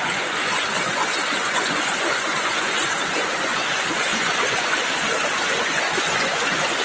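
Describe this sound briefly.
Fast river water rushing and splashing over and between boulders, right at the microphone: a steady, unbroken rushing.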